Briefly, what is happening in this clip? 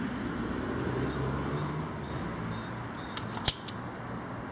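Sharp plastic snaps and clicks from a small spring-powered Nerf Elite 2.0 Slyshot dart blaster being primed, loaded and fired, about five in all at irregular intervals.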